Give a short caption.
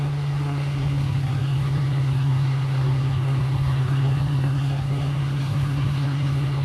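Mercedes-Benz C63 AMG's 6.2-litre V8 running through a full iPE valvetronic exhaust.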